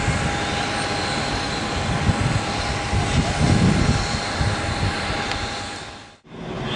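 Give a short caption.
A single-engine propeller aircraft running at full power as it takes off and climbs away, with a thin steady whine over the engine noise.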